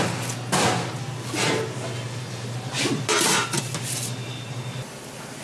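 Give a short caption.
Kitchen utensils and cookware clattering, with several sharp knocks against a steady low hum.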